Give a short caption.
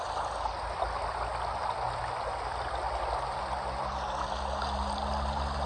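Steady rush of flowing water, an even unbroken sound with no pauses.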